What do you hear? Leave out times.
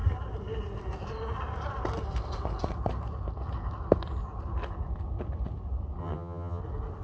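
Small electric motor and gearing of an RC rock crawler whining as it crawls slowly up rock, the pitch wavering with the throttle. Tyres crunch and scrape on the stone.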